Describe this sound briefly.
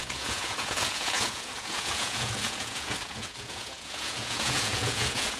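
Clear plastic wrapping crinkling and rustling as a wrapped cushion is handled and pulled about in a plastic bag, with several sharper crackles along the way.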